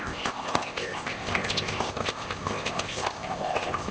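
Pickleball paddles hitting a hard plastic ball: a string of sharp pops at irregular intervals, some from the rally at the net and others from neighbouring courts, over people talking in the background.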